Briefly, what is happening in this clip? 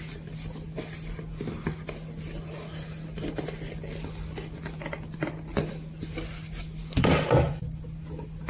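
Wooden parts and small tools being handled and set down on a wooden workbench: scattered sharp knocks and clicks with some rubbing, a few of them louder.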